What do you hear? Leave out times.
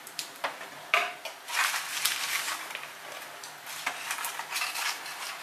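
Thin plastic food containers and lids handled on a wooden countertop: scattered clicks, light knocks and plastic crackles as a seal is peeled and bean sprouts are moved between tubs.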